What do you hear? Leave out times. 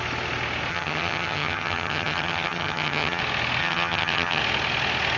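Farm tractors driving past one after another, their engines running with a steady low drone.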